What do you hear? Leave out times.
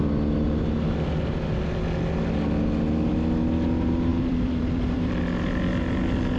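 BMW R1250GS's boxer twin running through an SC Project SC1-R GT exhaust under way.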